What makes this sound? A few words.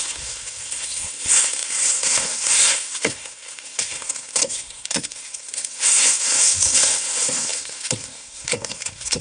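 axe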